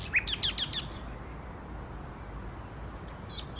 Kirchhof der Franz.Reformierten Gemeinde, Berlin, Germany - Nightingale beside the graves of Bertold Brecht and Helene Weigel
In late April and May Berlin's nightingales are a joy to hear. This one is singing close to where playwright Bertold Brecht and his wife, actress Helene Weigel, lie buried side by side.
Portsaid, Germany, 30 April 2012